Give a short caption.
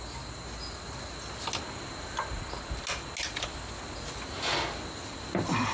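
Sharp metallic clicks and clinks of a torque wrench and socket tightening cylinder head bolts, coming irregularly with short gaps, a few ringing briefly, as the bolts are brought up to torque in sequence.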